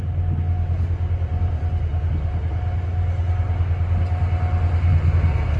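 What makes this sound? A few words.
train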